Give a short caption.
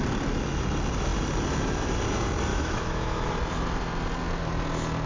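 Ducati Monster's 937 cc V-twin running under way through a series of bends, its revs rising and falling as the rider rolls the throttle off and on, over steady wind and road rush.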